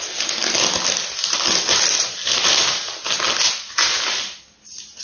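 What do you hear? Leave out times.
Baking paper crinkling and rustling as it is lifted and pulled to roll up a sheet of filled brioche dough.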